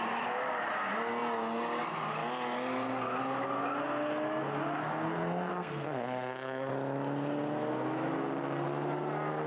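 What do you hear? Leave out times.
Several race cars' engines revving through a corner: engine notes climbing and falling repeatedly as they brake, shift and accelerate, overlapping one another, with tyres squealing.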